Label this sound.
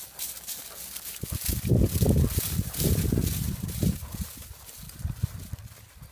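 horse hooves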